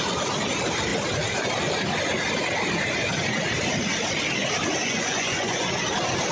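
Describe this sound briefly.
Water rushing steadily over shallow rock cascades and rapids below a waterfall.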